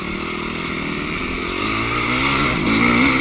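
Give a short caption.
Dirt bike engine revving up and down as it is ridden over a motocross track, the revs climbing and dropping again and again with throttle and gear changes.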